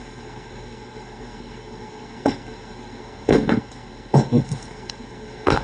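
Four sharp knocks on a hollow plastic R/C model fuel tank as it is handled while the fuel lines and weighted clunk are worked in through its neck. They come in the second half, about a second apart, and the second is the loudest.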